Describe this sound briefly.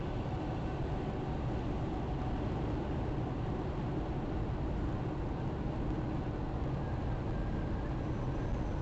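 Loud, steady rumble of a moving vehicle, engine and road noise as picked up by a dashcam.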